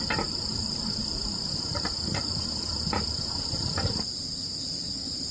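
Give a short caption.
Insects keeping up a steady, high-pitched chorus of unbroken trilling.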